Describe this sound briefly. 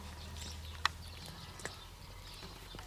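Cats crunching dry kibble.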